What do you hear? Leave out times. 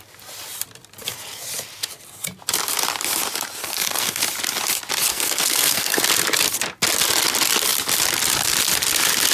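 Brown kraft packing paper crinkling and rustling as it is handled and pulled out of a cardboard box.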